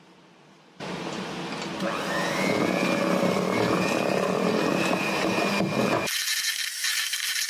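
Electric hand mixer switched on about half a second in, running with a faint whine as its beaters whip cake batter in a stainless steel bowl. About six seconds in, its sound changes abruptly to a thinner, hissier tone.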